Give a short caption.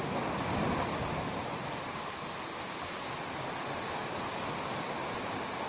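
Sea surf breaking and washing against jetty rocks, swelling and easing, with wind buffeting the microphone.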